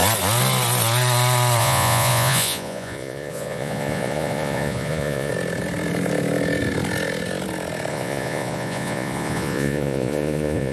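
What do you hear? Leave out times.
New West 628 two-stroke chainsaw cutting into an old mahogany trunk at full throttle, the engine note wavering as the chain bites.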